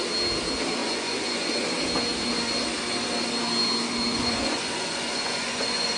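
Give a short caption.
Vacuum cleaner running with a steady high whine, in working order.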